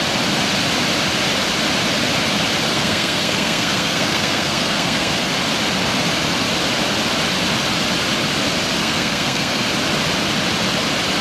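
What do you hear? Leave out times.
Water pouring over a concrete dam spillway and churning into the river below: a loud, steady rush of falling water.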